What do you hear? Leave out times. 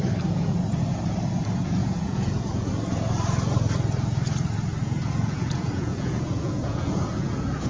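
Motor vehicle traffic: a steady low engine hum with several vehicles passing one after another, each swelling and fading.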